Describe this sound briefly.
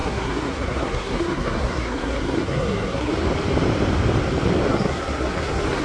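Shallow surf washing and breaking on the beach, a steady rushing noise, with wind buffeting the microphone.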